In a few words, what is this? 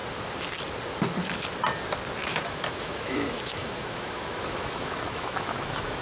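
scissors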